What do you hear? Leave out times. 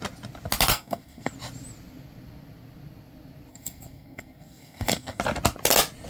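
Plastic DVD case handled by hand: sharp plastic clicks and snaps as the disc and the case's hinged inner disc tray are worked.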